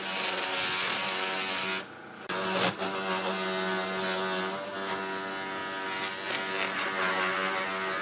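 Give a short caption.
Electric angle grinder with a sanding disc running against old timber railway sleeper wood: a steady motor whine with the rasp of the disc on the wood. It drops out and comes back abruptly several times.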